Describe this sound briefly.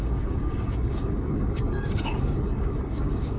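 Steady road and engine noise heard inside the cabin of a moving car.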